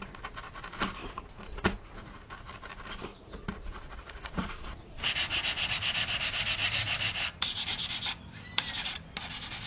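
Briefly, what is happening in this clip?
A steel hand chisel paring and chopping into wood, with a run of sharp clicks and cracks as it bites the grain.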